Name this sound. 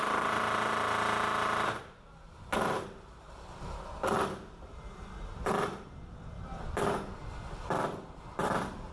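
hammer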